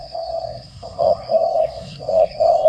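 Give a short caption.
Spotted doves cooing.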